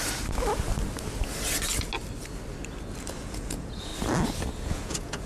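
Close handling noise of fishing tackle: scattered light clicks and knocks, with a louder rustle about four seconds in.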